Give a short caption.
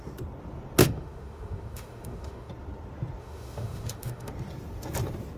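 Scattered clicks and knocks of an antique Hammond typewriter's metal frame being handled and shifted on a table, over a low rumble of handling noise.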